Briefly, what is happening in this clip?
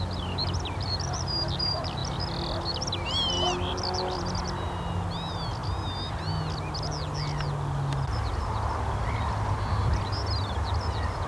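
Wild birds chirping and twittering in many quick, high, overlapping phrases, over a steady low rumble.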